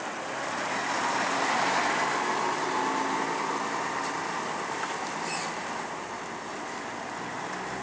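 Mitsubishi Fuso garbage truck with a MacDonald Johnston MNL front-loader body driving slowly past, its diesel engine loudest about two seconds in, then fading as the truck moves away.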